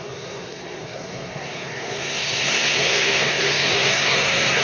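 Turbine-powered radio-controlled scale Bell helicopter in flight: a steady high turbine whine with rotor noise. It grows much louder about two seconds in as the helicopter comes close and low.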